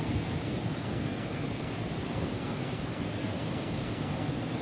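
Floodwater of a swollen river rushing steadily through the trees, a constant even roar of fast-moving water.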